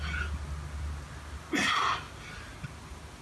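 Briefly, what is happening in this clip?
A man breathing hard through push-ups.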